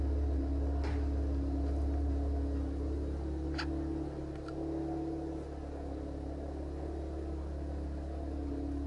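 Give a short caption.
2014 SEAT Leon Cupra 280's turbocharged 2.0-litre four-cylinder idling after a cold start through a non-resonated Cobra cat-back exhaust.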